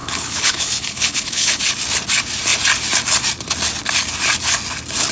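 Cardboard baseball cards being thumbed through one by one from a pack, sliding and flicking against each other in a run of soft, irregular clicks and rubs.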